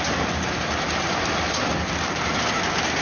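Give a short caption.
Matador 50 bag-making machine running at a steady pace.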